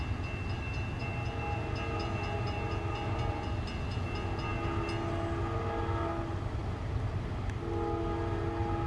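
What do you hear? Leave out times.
Norfolk Southern freight diesel locomotive's multi-tone air horn sounding the grade-crossing signal, long blasts broken by two short ones, over the steady low rumble of the engine.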